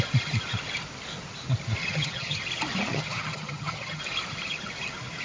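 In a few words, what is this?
water lapping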